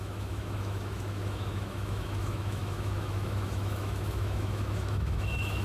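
Steady low rumble and hiss of onion masala with ground spices cooking in a kadai over the stove.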